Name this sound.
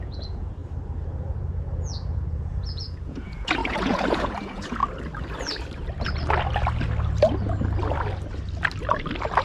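kayak paddle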